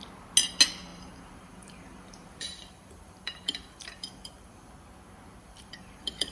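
Metal knife and fork clinking against a ceramic plate while cutting pancakes: two sharp clinks about half a second in, then lighter scattered clinks and taps, with another pair near the end.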